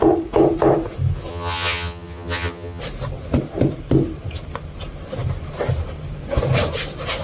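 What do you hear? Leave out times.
Cotton-gloved hands handling a Nike Air Max Penny sneaker: soft rubbing and scuffing of glove fabric over the shoe's upper and rubber sole.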